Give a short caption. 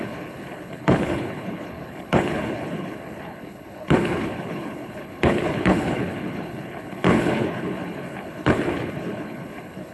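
Fireworks display.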